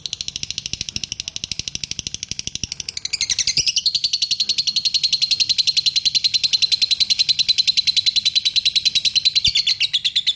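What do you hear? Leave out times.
Fischer's lovebird chattering in a long, fast, unbroken trill.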